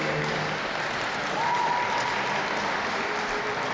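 Audience applauding in a show ring. A steady high tone sounds over the clapping about one and a half seconds in and lasts for a little over a second.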